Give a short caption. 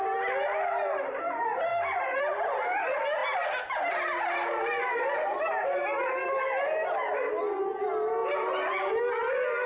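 A pack of Chinese wolves howling together in chorus, many overlapping howls at different pitches, some held long and level, others rising and falling.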